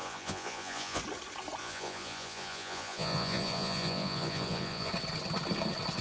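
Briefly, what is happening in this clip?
Pond water sloshing and splashing as something is rinsed by hand at the water's edge.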